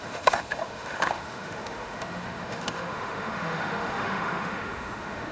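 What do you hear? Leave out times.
Sharp clicks and cracks of a young gray squirrel gnawing a piece of pecan shell.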